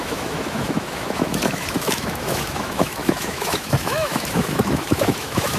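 Shallow sea water splashing and lapping as a person climbs onto a large inflatable float, with wind buffeting the microphone.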